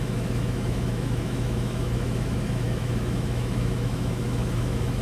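Steady low mechanical hum with an even background hiss, unchanging throughout, like a motor or appliance running continuously.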